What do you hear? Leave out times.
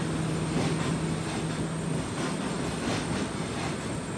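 Crane's diesel engine running hard, a steady heavy rumble with a constant hum and some clatter.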